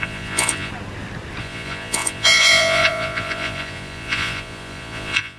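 A few sharp clicks and knocks, the loudest near the end, and one bell-like metallic ring a little over two seconds in that fades away over about a second.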